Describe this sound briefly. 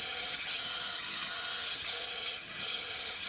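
Surface grinder grinding a hardened steel square: the spinning wheel whines steadily, with its tones cutting in and out in a quick regular rhythm as it plunges into the corner.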